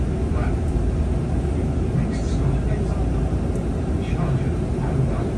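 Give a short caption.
Bus engine and road noise heard from inside the moving bus: a steady low rumble. Faint indistinct voices sound over it.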